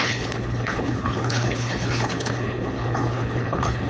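A few light knife taps and handling clicks on a plastic cutting board while bitter melon is sliced, over a steady low hum.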